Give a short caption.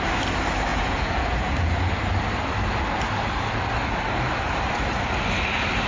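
City street ambience: road traffic going by as a steady low rumble and hiss of engines and tyres.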